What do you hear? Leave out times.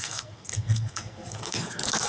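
Scissors snipping through the foil wrapper of a trading-card booster pack, with the crackle and crinkle of the foil pack being handled: clusters of short, sharp crackling snips with brief pauses between them.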